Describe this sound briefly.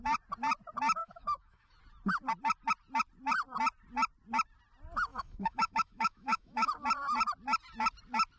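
Specklebelly (greater white-fronted goose) calling.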